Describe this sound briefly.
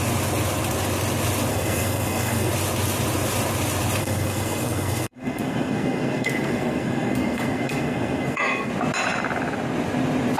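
Rice sizzling in a hot frying pan as it is stirred and turned with a spatula, a steady hiss. After a cut, a knife slices an egg omelette on a plastic cutting board with several sharp knocks.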